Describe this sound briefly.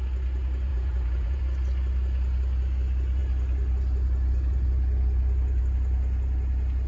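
Steady low rumble.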